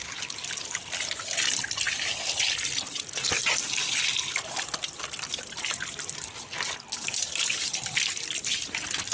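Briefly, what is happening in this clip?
Water pouring from a garden hose, splashing and trickling into soil-filled plant pots and onto the ground.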